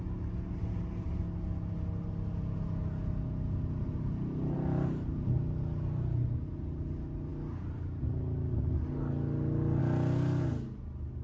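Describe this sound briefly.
Catless Dodge Charger Scat Pack's 6.4-litre HEMI V8 exhaust heard from inside the cabin, droning at part throttle as the car slows.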